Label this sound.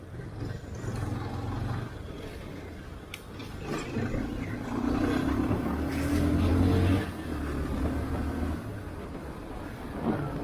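vehicle horn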